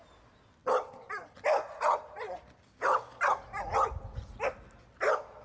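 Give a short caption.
Dog barking in quick runs of two to four sharp barks with short pauses between.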